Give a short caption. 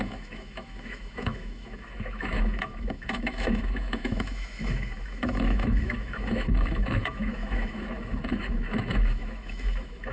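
Choppy water slapping and splashing against a small motorboat's hull, with irregular knocks, over an uneven low rumble of wind buffeting the microphone.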